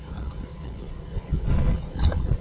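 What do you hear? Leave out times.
A few separate clicks of a computer mouse and keyboard over a steady low hum.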